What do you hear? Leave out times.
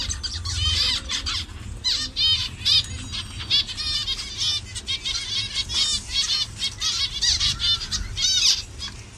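A flock of zebra finches calling continuously.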